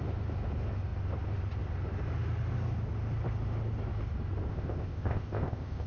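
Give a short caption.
Side-by-side UTV engine running steadily while driving over sandy dirt, with wind noise on the microphone.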